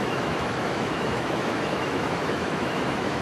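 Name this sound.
barbet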